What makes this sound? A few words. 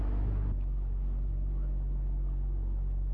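outboard motor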